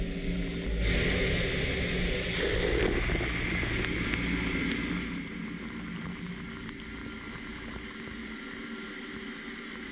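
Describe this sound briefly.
Doosan PUMA 2600SY II CNC lathe cutting 15-5 stainless steel under flood coolant.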